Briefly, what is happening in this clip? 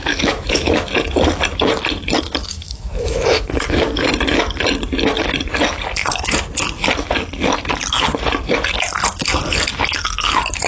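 Close-miked chewing of grilled beef intestine (makchang): a dense run of small wet clicks and crackles from the mouth.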